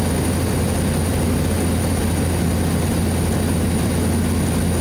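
Cabin noise of a Cessna 208 Caravan in flight, heard from inside the passenger cabin. Its single PT6A turboprop and propeller run steadily: an even, loud low drone with a hiss over it.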